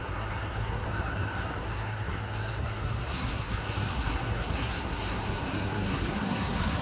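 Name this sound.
outboard motor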